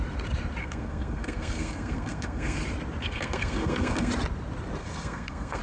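Low background rumble with a few light scrapes and clicks, mostly around the middle, from the pages of a hardcover picture book being handled.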